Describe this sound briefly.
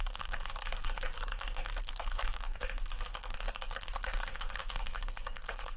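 Fast continuous typing on a Glorious GMMK PRO mechanical keyboard with lubed Kailh Speed Bronze clicky switches, PBT keycaps on an aluminium plate, and a tape-modded, polyfill-filled case.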